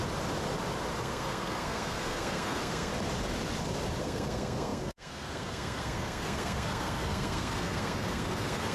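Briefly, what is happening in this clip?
Surf breaking and washing up a black sand beach, with foam rushing in and draining back in a continuous, slowly swelling rush.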